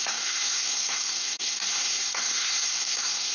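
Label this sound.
frying pan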